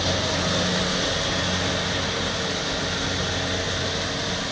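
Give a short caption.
Kubota DC70 rice combine harvester's diesel engine running steadily under load with a deep hum as it harvests, slowly growing fainter as the machine moves away.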